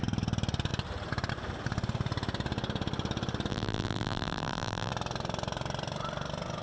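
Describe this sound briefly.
Go-kart engine running.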